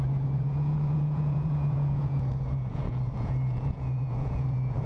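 Wooden speedboat's big-block V8, said to be a 496, running loud and steady at speed, one unbroken low drone with the rush of wind and water over it.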